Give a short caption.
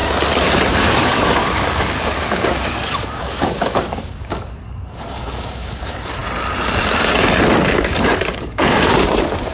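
ZP1007 RC crawler driving over gravel, dirt and dry leaves, its tyres and chassis crunching and rattling over the stones. The sound comes in several surges with brief pauses as it drives, stops and drives again.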